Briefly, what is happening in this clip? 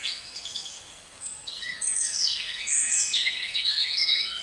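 Birds chirping and calling: a busy run of short, high, sweeping notes from several birds, with brief lulls now and then.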